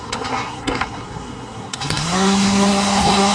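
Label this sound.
electric motor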